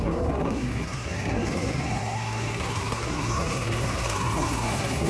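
Emergency siren wailing, its pitch rising slowly for about three seconds and then falling, over the steady rumble of a firefighting helicopter flying overhead.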